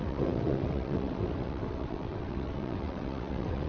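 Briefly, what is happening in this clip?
Interior running noise of a Sydney Trains double-deck electric train: a steady rumble of wheels on track with a little rattle. It runs out of a tunnel and slows along an underground platform.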